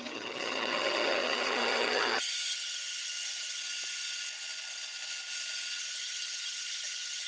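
Mini lathe running while a boring bar takes an internal cut in the bore of a spinning metal part. About two seconds in, the sound is sped up six times and turns into a steady, thin, high-pitched hiss.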